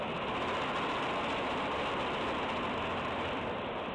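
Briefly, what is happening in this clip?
Go-karts running around an indoor track.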